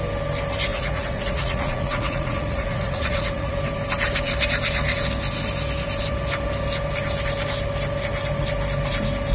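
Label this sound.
toothbrush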